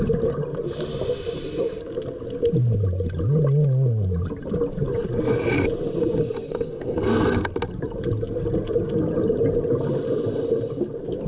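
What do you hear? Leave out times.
Scuba diver breathing through a regulator underwater.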